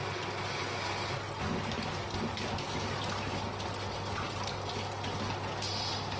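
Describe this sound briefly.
Dirty water pouring and splashing out of an opened drain pipe into a large plastic tub, over a steady low motor hum.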